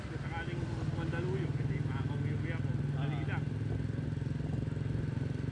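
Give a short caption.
Motorcycle engines running at low road speed in traffic: a steady engine drone from a scooter riding close behind a motorcycle-sidecar tricycle.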